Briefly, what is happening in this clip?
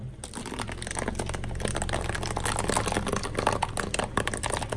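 Car tyre rolling slowly over concrete and crushing things beneath it, with dense gritty crackling and crunching in two long stretches, over the low steady running of the car's engine.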